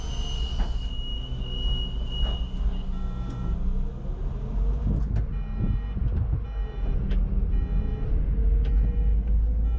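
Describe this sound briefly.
Solaris Urbino 18 articulated city bus running, heard from inside: a steady low engine rumble with a tone that slowly rises and falls as the bus moves.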